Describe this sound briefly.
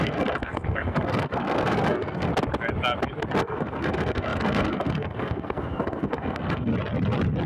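Wind buffeting the microphone of a moving motorcycle, with the engine running underneath.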